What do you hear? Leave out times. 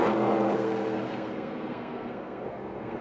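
A pack of NASCAR race trucks' V8 engines going past at full speed.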